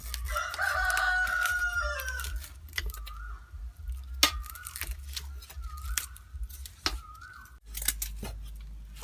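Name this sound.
rooster, cleaver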